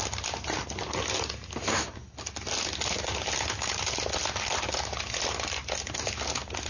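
Clear plastic parts bags crinkling and crackling irregularly as hands handle them and pull them open, a bag nested inside another bag, with a short pause a little over one and a half seconds in.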